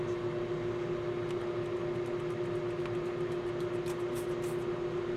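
Metal lathe running with a steady motor and gear hum, turning a thin valve-stem bar in a four-jaw chuck while a small centre drill in the tailstock chuck cuts a centre hole in its end. Faint high ticks come and go in the middle.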